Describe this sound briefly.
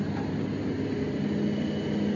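Diesel engine and hydraulics of a Sany SR150C rotary drilling rig running steadily as its drilling tool is hoisted out of the bore.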